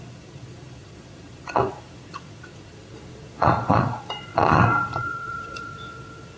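Knocks of a carrot, a jicama and a vegetable peeler against a bowl as they are handled. There is one light knock about one and a half seconds in, two sharp knocks near the middle, then the loudest one, after which the bowl rings with a clear tone for about two seconds.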